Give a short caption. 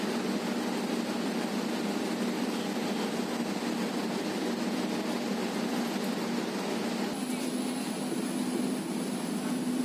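Diesel locomotive engine idling: a steady drone that holds the same pitch throughout.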